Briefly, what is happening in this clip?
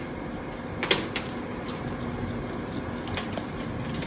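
Green-winged macaw eating a nut held in its foot: faint, scattered crunches and clicks of its beak on the shell.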